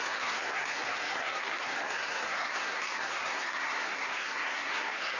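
Members of Congress applauding: steady clapping from a large audience of many hands.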